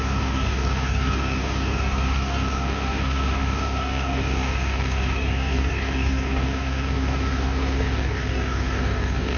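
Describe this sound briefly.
Massey Ferguson tractor engine running steadily at speed as it drives a wheat thresher. A deep continuous hum comes with a thin steady high whine from the running machinery.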